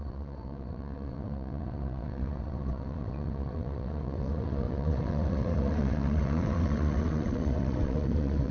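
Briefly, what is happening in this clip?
A two-set JR 115 series electric local train pulling away from a station. The traction motor hum rises in pitch as it accelerates, and the wheels clatter on the rails. It grows loud as the cars pass and fades as the train draws away.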